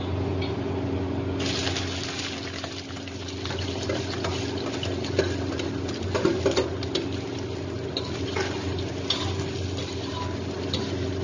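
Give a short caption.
Potato and cauliflower pieces frying with cumin seeds in hot oil in a kadhai, sizzling, while a metal spoon stirs and scrapes against the pan in short clinks. A steady low hum runs underneath.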